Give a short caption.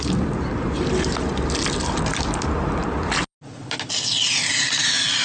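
Hands playing with slime, in several short clips. First, foam-bead slime is pressed, with soft scattered crackling.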